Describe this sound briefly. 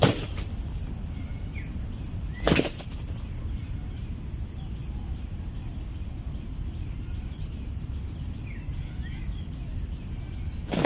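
Junglefowl rooster flapping its wings in about seven short, scattered bursts, over a steady high-pitched insect drone.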